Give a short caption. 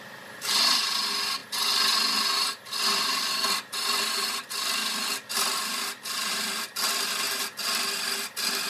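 Turning tool scraping and cutting a wooden workpiece spinning on a wood lathe.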